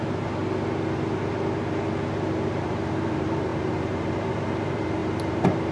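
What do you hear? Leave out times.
A steady electrical hum and fan-like hiss.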